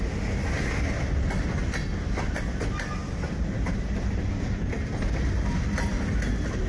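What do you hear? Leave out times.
Union Pacific freight train's cars rolling past, with a steady rumble and steel wheels clicking over the rail joints.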